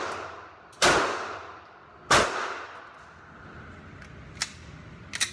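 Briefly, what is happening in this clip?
Glock 19 Gen 4 9mm pistol being fired.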